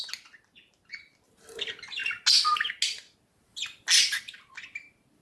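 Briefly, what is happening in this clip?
Pet budgerigars chirping and chattering in short, irregular high-pitched bursts.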